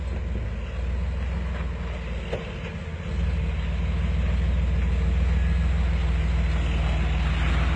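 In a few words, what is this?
SUV engine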